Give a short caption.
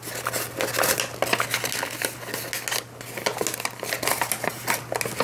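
Origami paper being folded and creased by hand: a faint, continuous stream of small crinkles and crackles as the sheet is handled and pressed flat. A steady low hum runs underneath.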